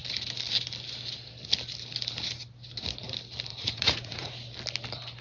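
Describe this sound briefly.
Thin plastic bag being handled, crinkling and rustling in irregular crackly bursts.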